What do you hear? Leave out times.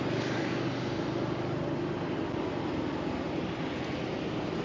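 Motorbike engine running steadily under way, with road and wind noise, heard from the rider's seat.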